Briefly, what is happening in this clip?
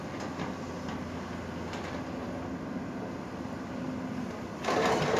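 Hydraulic rock breaker on a Hyundai crawler excavator hammering rock, over the steady hum of the excavator's engine.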